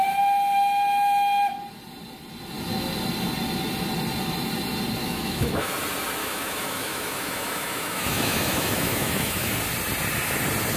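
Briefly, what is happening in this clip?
Steam locomotive sounding a short whistle.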